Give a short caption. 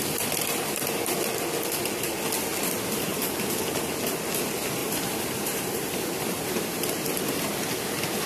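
OO-gauge model goods train double-headed by model 9F and 4MT steam locomotives rolling past on track, its wheels clicking over the rail joints in a steady clatter.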